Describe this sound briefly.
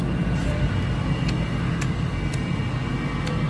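Steady low engine hum of street traffic, with a few faint, sharp clicks scattered through it.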